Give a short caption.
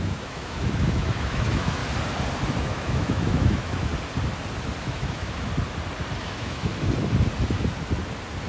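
Very heavy rain pouring steadily onto a road, with cars hissing through the standing water.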